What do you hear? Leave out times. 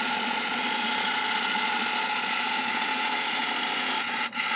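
A gouge cutting the outside of a large wooden vase blank spinning on a lathe: a steady scraping hiss as shavings peel off, broken by about seven brief gaps where the tool lifts off the wood.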